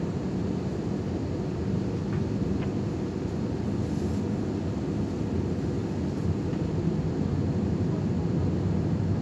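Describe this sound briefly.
Jet airliner cabin noise in flight: a steady drone of turbofan engine and airflow with a constant low hum.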